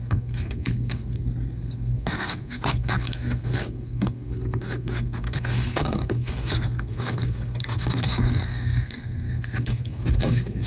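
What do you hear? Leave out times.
Needle and thread drawn through a sewing practice card and pulled snug, stitch after stitch: faint, irregular short rasping scrapes and rustles, over a low steady hum.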